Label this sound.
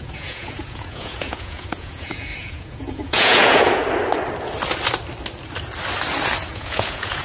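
gunshot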